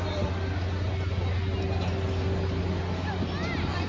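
Steady low mechanical hum of a fairground swing ride's machinery running, with faint voices near the end.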